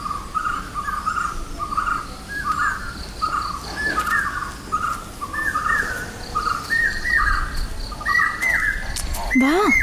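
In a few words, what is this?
bird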